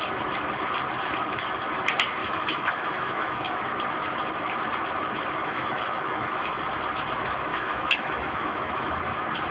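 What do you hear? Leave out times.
Homemade copper-coil alcohol jet stove burning with a steady hiss under a frying pan. Sharp pops now and then from the eggs and bacon frying in it.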